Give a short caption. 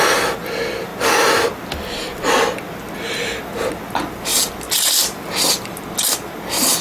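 A person slurping instant ramen noodles off chopsticks: a string of short, breathy sucking slurps.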